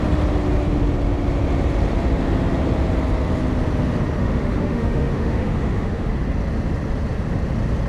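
Riding wind rushing over a GoPro microphone, with a Honda CRF dual-sport motorcycle's single-cylinder engine running underneath, its note sinking slowly as the bike eases off.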